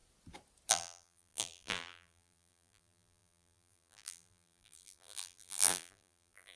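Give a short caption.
Hands squeezing and pressing slime in a plastic box: scattered sticky squelches, sharp clicks and pops with short pauses between.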